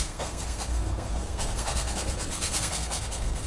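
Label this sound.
paintbrush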